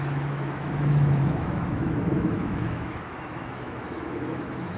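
A motor vehicle passing, its engine a low steady hum that is loudest about a second in and then fades into a wash of outdoor background noise.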